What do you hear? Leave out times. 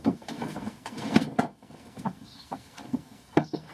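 Handling noise.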